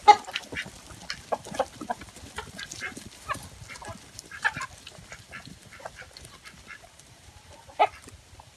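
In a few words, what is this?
chicken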